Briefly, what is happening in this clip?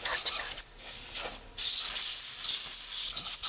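Compressed-air blow gun with a red extension nozzle hissing in five blasts, clearing metal chips from a milled workpiece.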